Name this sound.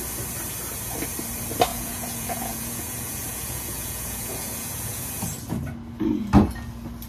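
water tap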